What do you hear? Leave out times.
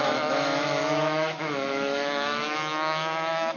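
Racing motorcycle engines revving hard, each one rising in pitch through the gears and dropping back at the shifts and into the corners, over and over, with more than one bike heard at once at times.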